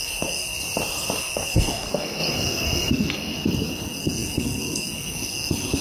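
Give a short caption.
Irregular footsteps and thumps on dirt ground, over a steady high-pitched chorus of night insects.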